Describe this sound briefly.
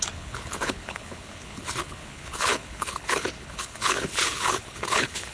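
Wax gourd flesh being scraped and scooped out of the hollowed gourd: a run of short, irregular crunchy scrapes.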